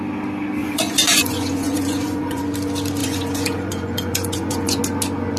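Metal spoon stirring and clinking against a small glass bowl, mixing food colouring powder into water so no lumps remain. A cluster of louder clinks comes about half a second in, then lighter, quicker ticks. A steady low hum runs underneath.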